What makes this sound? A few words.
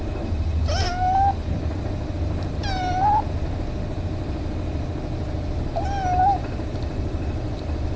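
kitten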